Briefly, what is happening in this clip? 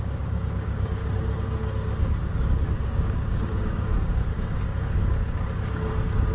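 Diesel engine of a SkyTrak telehandler idling steadily.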